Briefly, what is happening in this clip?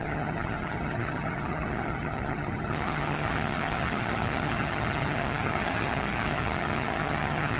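Steady outdoor background noise: a low rumble of distant traffic mixed with wind on the microphone.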